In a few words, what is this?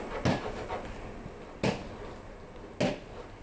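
ball catching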